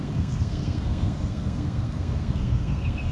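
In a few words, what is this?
bird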